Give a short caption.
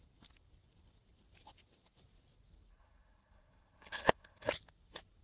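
Glossy slime handled by fingers: soft sticky clicks.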